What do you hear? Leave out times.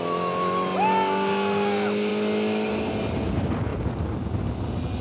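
Car engine revving and running hard as the car accelerates down a gravel road.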